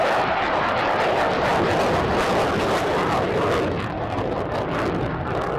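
F-16 Fighting Falcon jet flying past: loud, steady jet noise with a crackling edge, easing off a little near the end as it moves away.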